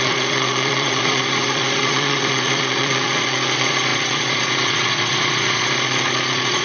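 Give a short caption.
PS 12 portable fire pump's engine running hard, driving water through the attack hoses.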